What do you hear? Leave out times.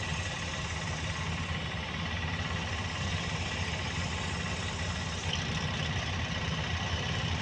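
Heavy diesel machinery running steadily: a tracked JCB excavator working beside idling tipper trucks. A few knocks sound over the hum.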